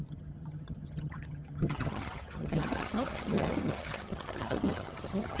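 A hooked yellowtail kingfish thrashing and splashing beside a kayak as it is drawn alongside, with sharp knocks on the hull, the loudest about one and a half and two and a half seconds in.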